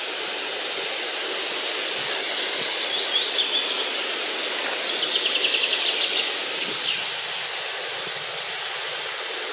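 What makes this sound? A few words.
stream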